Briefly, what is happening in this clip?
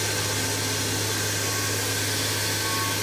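Homemade sawmill bandsaw running steadily, its blade sawing lengthwise through a large squared timber: a constant low hum under an even hiss of cutting.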